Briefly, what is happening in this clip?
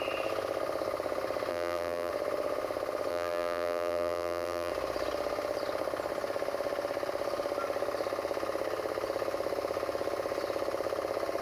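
A stationary railway locomotive running steadily.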